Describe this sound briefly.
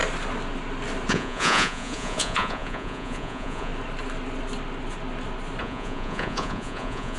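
Small metallic clicks and clinks of nuts being spun by hand onto a sway bar link's threaded studs.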